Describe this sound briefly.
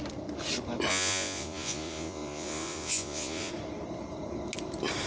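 A small boat engine running steadily.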